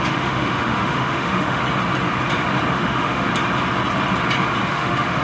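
Heavy rain falling steadily in a thunderstorm, a constant rushing hiss with a few faint taps of drops.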